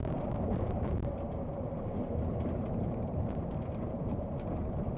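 Steady engine and road rumble heard from inside a vehicle's cab at highway speed, easing a little about a second in as the vehicle slows down.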